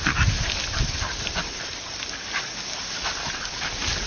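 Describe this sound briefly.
Beagle panting while working through tall grass, with the brush crackling around it and a few low rumbles.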